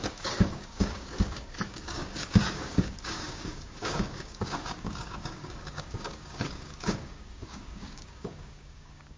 cracking snow in Stadt Wehlen: Germany
16 January 2009, 21:42